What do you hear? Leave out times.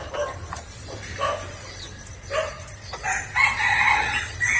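Chickens clucking.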